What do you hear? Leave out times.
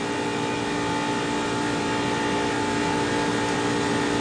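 Water-source heat pump running in cooling mode: a steady hum with several held tones, slowly growing louder as its water valve is closed down and the head pressure climbs.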